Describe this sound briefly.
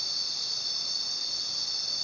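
Steady, high-pitched chorus of insects, many tones sounding at once without a break.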